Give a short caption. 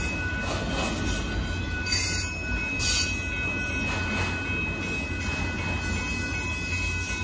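Freight train of autorack cars rolling steadily past a grade crossing: a continuous low rumble of wheels on rail, with thin high-pitched tones held over it throughout.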